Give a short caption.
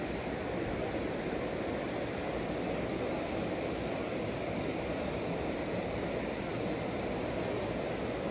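Waterfall and river cascades rushing steadily: an unbroken, even wash of water noise.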